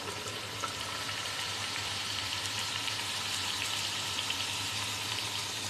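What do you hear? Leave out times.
Semolina golgappa dough discs frying in hot oil in an aluminium kadhai.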